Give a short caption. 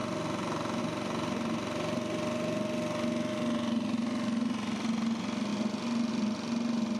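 Small outboard motor of an inflatable dinghy running under way.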